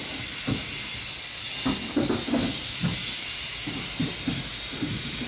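Steady background hiss with a scatter of soft knocks and shuffles as a man's body is shifted and laid across two wooden chairs.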